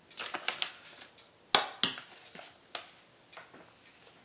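Metal spoon scraping a food pouch and clinking against a bowl as soupy chili macaroni is spooned out. The sharpest clink comes a little under two seconds in, with a few lighter taps after it.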